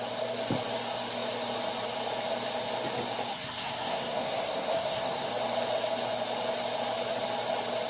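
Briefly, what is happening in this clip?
A small motor's steady whirring hum, with a few faint taps.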